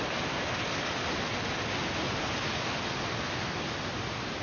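Big waves breaking: a steady wash of surf and whitewater noise, swelling slightly about a second in.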